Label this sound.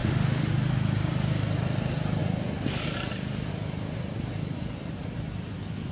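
vehicle engine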